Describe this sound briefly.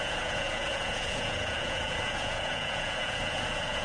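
Steady helicopter noise heard from aboard the hovering aircraft: an even rushing with a high whine that does not change.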